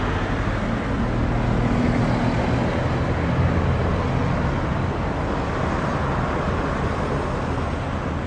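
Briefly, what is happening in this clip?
Distant jet engine noise from an Airbus A321neo's Pratt & Whitney geared turbofans as it climbs out after takeoff.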